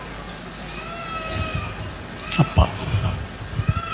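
A pause in the talk: a handheld microphone being handled, with a sharp knock about three seconds in, the loudest sound here. Under it are faint, high-pitched, gliding calls.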